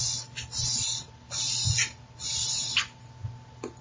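A joint being lit with a lighter and puffed on: four short hisses of about half a second each, coming in quick succession. It is struggling to light and draw properly.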